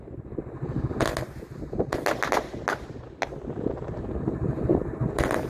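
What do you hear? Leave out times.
Winda Pulse Pounder, a 200-gram 50-shot report cake, firing: shots go up and burst in sharp bangs.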